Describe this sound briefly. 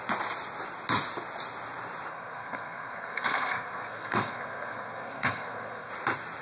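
Basketball shooting practice on a driveway.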